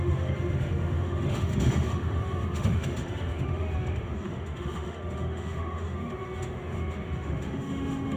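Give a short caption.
Interior noise of a Scania Citywide CNG city bus under way.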